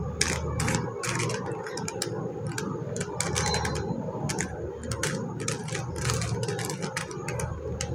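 A stickerless plastic 3x3 puzzle cube is turned quickly by hand, its layers clicking and clacking as they snap round, several irregular clicks a second.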